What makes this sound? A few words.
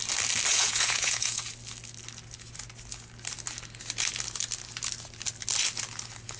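foil wrapper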